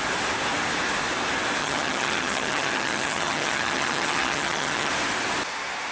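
Pulp juice bottle filling line running: a loud, steady, even noise with no clear rhythm. About five and a half seconds in it drops to a quieter, thinner noise.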